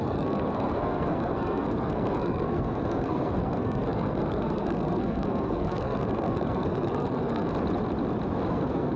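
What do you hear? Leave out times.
Steady rush of wind over the microphone of a bicycle-mounted camera on a fast road-bike descent.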